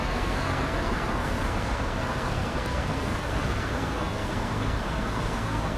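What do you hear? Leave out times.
Street traffic on a city avenue: a steady wash of road noise from passing cars and other vehicles.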